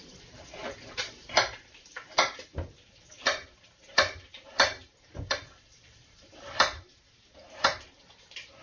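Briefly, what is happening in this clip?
Paring knife chopping an onion on a glass cutting board: sharp clicks of the blade striking the board.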